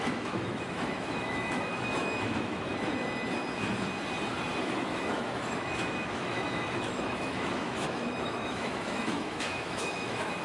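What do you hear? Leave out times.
Steady mechanical din of a robotic car-body welding line, with a few steady high-pitched tones running through it and occasional sharp clicks.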